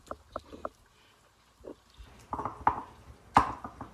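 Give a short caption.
Stone pestle pounding and grinding roasted tomato and chile salsa in a stone molcajete.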